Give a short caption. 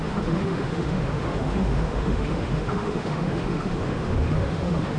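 Steady running water, an even rush with small scattered droplet sounds and no change in level.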